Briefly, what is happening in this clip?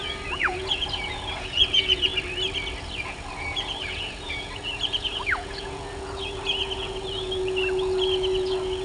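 Helmeted guineafowl calling in a chorus of harsh, rapidly repeated cackles, with other birds chirping.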